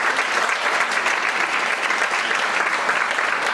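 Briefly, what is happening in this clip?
Audience applauding: dense, even clapping that holds steady throughout.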